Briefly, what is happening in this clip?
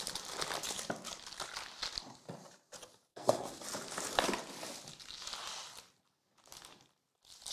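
Foil wrappers of Panini Prizm basketball card packs crinkling and tearing as the packs are handled and opened by hand, in several bursts with short pauses.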